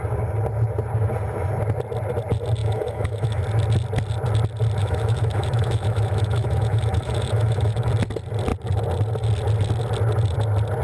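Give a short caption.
Alpine slide sled running down its track.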